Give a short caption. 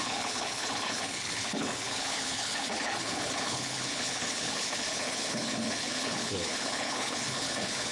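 Grillbot grill-cleaning robot running on a metal grill grate: its motor-driven wire brushes scrub and rattle steadily across the grate, with a few knocks as it bumps against the sides of the grill.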